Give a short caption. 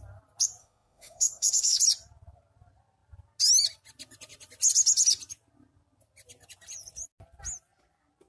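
A brown-throated sunbird (sogon) calling: sharp, very high chirps scattered throughout.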